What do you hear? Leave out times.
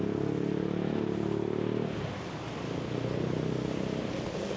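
Street traffic on a wet road in the rain.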